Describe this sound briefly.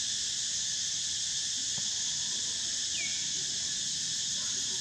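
Steady chorus of insects in a constant high-pitched drone.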